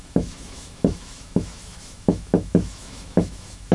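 Marker writing a word on a whiteboard: a string of about nine short, separate pen strokes and taps.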